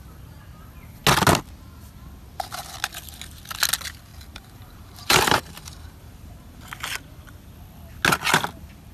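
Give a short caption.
Small die-cast metal toy vehicles being dropped one by one into a plastic tub.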